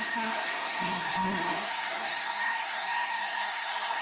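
Handheld hair dryer running continuously: a steady rushing hiss with a constant whine from its motor.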